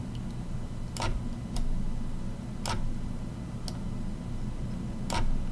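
About five single, sharp clicks from a computer mouse and keyboard, spaced a second or so apart, over a steady low hum.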